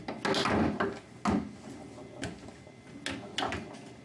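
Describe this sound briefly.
Foosball table in play: sharp clacks of the hard ball against the plastic men and the table walls, with rods knocking, at irregular intervals.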